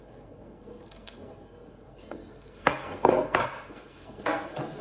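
A few sharp knocks and clatters of a kitchen knife and utensils handled on a plastic cutting board on the counter, beginning about two and a half seconds in.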